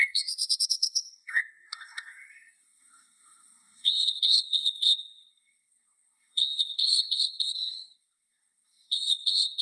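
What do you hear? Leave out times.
White-rumped shama (murai batu) singing: repeated short high whistled phrases.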